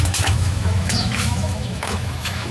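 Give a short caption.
Indoor room ambience: a steady low hum.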